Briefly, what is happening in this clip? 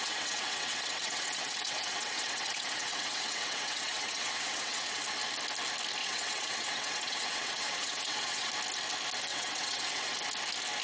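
A thin stream of tap water running from a faucet into a sink basin: a steady trickling splash with many fine droplet ticks.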